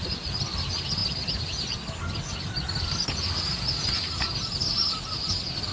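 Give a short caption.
Rural outdoor ambience.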